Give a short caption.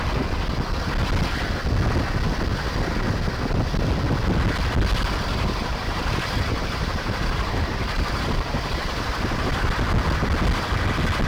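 Heavy wind buffeting the microphone held out of a moving train's window, over the running noise of the carriages on the track.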